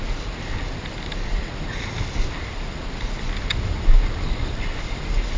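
Wind rumbling on the microphone and footsteps swishing through knee-high pasture grass, with a few light clicks and a dull bump about four seconds in.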